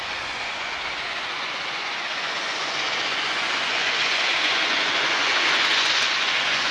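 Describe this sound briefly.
Beyer-Garratt AD60 steam locomotive 6029 working hard as it approaches with a train.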